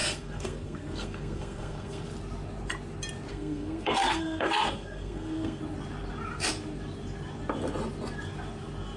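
Chef's knife knocking and scraping on a wooden cutting board as red bell pepper is diced, a few scattered taps with a louder cluster about four seconds in.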